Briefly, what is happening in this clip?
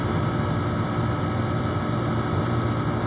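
Steady low electrical hum over quiet room tone, with no distinct event.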